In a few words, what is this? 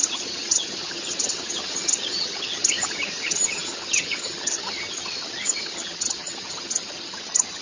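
hummingbird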